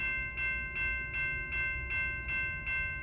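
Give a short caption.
Union Pacific freight locomotive approaching and blowing its horn in the grade-crossing pattern: two long blasts, a short one.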